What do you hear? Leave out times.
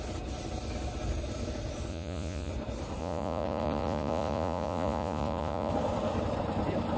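Compressed-air spray gun hissing as it sprays into a brake drum casting mould, over the steady hum of a running engine or compressor.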